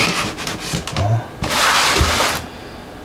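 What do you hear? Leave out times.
Knife blade slitting the packing tape on a cardboard box: a rapid scratchy rasping.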